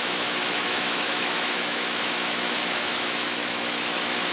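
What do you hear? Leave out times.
FPV quadcopter's brushless motors and propellers running with a steady whine over a constant hiss.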